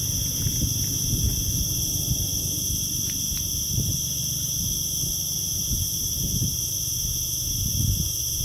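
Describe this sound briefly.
Night insects, crickets or katydids, chorusing steadily in several even high-pitched bands.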